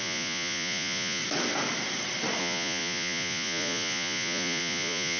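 Steady hiss of workshop background noise, with a sharp metallic clink of a tool against the motorcycle's exhaust about one and a half seconds in and a softer clink just after.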